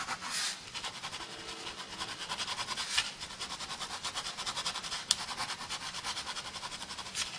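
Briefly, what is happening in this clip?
Pen tip scratching on matte kraft card in quick, short back-and-forth strokes, a faint steady rasp.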